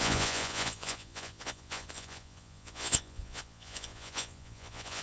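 Steel wire rope cable and a U-bolt wire rope clip being handled: a scraping rustle at the start, then a scatter of small metal clicks and taps, the sharpest about three seconds in.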